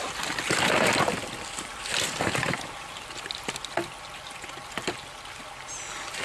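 Dry dead branches dropped onto a woodpile, a loud clatter of wood on wood about half a second in, followed by a few lighter knocks as sticks are settled.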